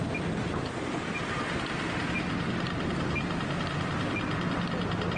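Siemens Combino tram standing with a steady low hum, amid street noise. A short high beep repeats about once a second, and a fast run of high ticks joins about two seconds in.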